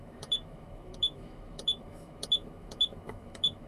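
Key beeps from a Komatsu PC400LC-7 excavator's monitor panel as its buttons are pressed to set up the monitoring screen: a string of short high beeps, each with a faint click, about one to two a second.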